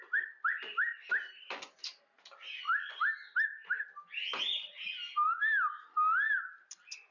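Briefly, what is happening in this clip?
A person whistling to call goat kids, which come to the whistle.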